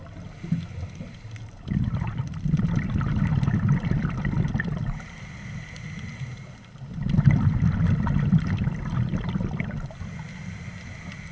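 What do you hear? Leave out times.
Scuba diver breathing through a regulator underwater.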